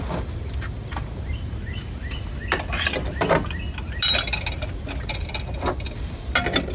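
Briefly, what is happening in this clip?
Scattered knocks and clinks of a metal percolator coffee pot and a plastic water bottle being handled and set down on a pickup's bed liner.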